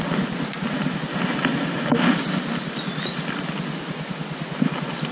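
Abu Garcia baitcasting reel being cranked to bring in a lure: a fast, even gear rattle, with a few sharp clicks, the loudest about two seconds in.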